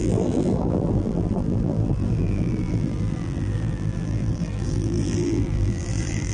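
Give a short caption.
BMW drift cars' engines running at low revs, an uneven deep rumble, as a car rolls slowly past.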